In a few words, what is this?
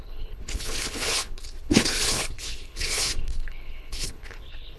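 rustling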